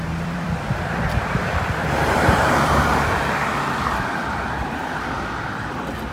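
A dark SUV driving past on the street: tyre and engine noise swells to a peak about two and a half seconds in, then fades as it moves away.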